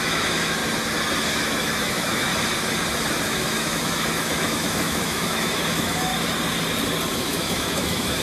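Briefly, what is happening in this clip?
Double-headed steam locomotives, led by GWR Castle-class 4-6-0 No. 7029 Clun Castle, passing slowly at the head of a train, with a steady hiss of steam over the rumble of the engines and wheels.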